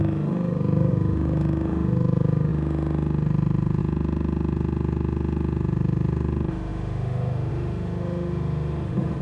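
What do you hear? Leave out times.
Military vehicle engines running in a steady drone.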